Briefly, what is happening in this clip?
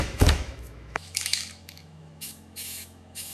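Aerosol spray paint can fired in many short hissing bursts as black paint goes onto a hand plane part.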